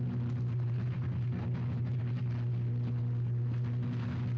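Uncontrolled high-voltage arc burning in a power substation: a loud, steady low electrical buzz with overtones and continuous crackling, the sign of a sustained fault arc.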